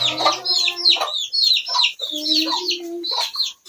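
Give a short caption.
Small birds chirping rapidly and without pause, over the rustling and munching of Barbari goats feeding on hay at a trough.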